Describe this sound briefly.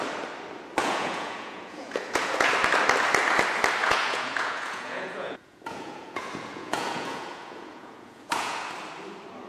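Badminton being played in an echoing indoor hall: sharp clicks of rackets striking the shuttlecock, over the voices of players and onlookers.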